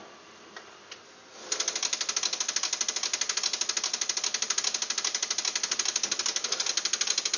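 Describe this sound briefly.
Clicks and knocks of parts being handled on a disassembled Sony Laserdisc player.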